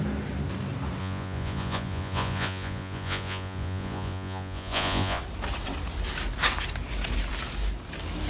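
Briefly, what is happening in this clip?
Brown kraft paper being handled and folded by gloved hands: irregular rustles and crinkles with scattered light taps on a table.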